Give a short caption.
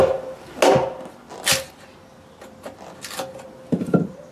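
Wooden mallet striking the handle of a chisel driven into a fresh-cut log to chop out wood between saw cuts.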